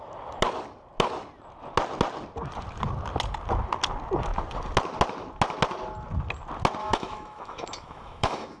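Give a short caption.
Pistol shots fired rapidly in strings, mostly in quick pairs.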